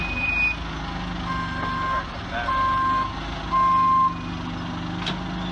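Forklift backup alarm beeping three times, about a second apart, over the steady running of the CAT forklift's engine; a single sharp knock near the end.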